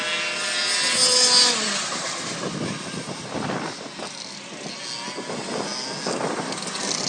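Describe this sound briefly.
KF2 kart's 125 cc two-stroke engine running hard around the circuit. Its pitch climbs and drops again and again, and it grows louder and fades as the kart comes past and moves away.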